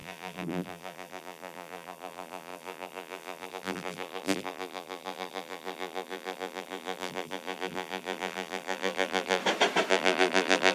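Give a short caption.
GWR Hall class 4-6-0 steam locomotive working a train.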